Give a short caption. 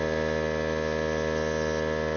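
Harbor Freight portable 12-volt air compressor running steadily with a humming motor tone, pumping air through its coiled hose to reinflate an aired-down tire. The sound slowly gets quieter across the stretch.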